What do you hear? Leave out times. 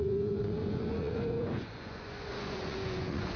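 Yamaha sport motorcycle's engine at track pace with strong wind rush.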